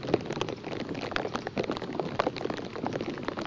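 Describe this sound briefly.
Water drops falling around the microphone: a dense, irregular ticking of drops over a steady hiss.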